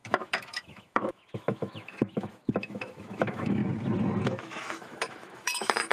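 A wrench loosening and unscrewing the fittings of an old propane solenoid valve: a run of sharp metal clicks and knocks, a longer rough scraping stretch about halfway through, and a quick cluster of ringing metal clinks near the end.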